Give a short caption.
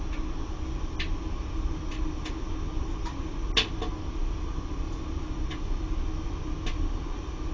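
Laddomat 21 charging unit's circulation pump running with a steady hum and low rumble, with scattered sharp ticks over it.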